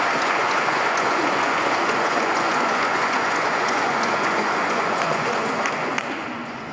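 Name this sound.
applause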